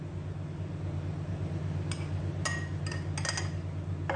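A metal spoon clinking against a small glass jar several times, starting about two seconds in, with a last knock near the end. A steady low hum runs underneath.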